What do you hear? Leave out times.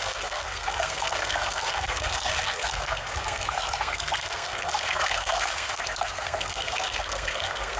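Shallow river water rippling and lapping steadily over the stones at the bank of a fast spring-runoff river.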